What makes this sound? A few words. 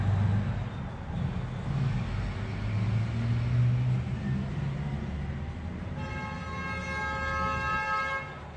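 vehicle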